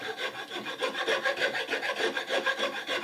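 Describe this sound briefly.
A rasp rubbing in quick, repeated strokes along a wooden axe handle, shaving it thinner.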